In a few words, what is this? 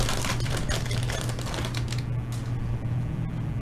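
card pack wrapper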